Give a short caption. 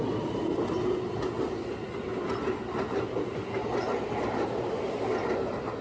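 Keihan 13000 series electric train pulling out of the station: its motor whine rises in pitch as it speeds up, and its wheels clatter over the rail joints.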